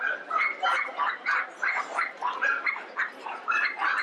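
Dogs yapping and yipping in quick, high-pitched barks, about four a second.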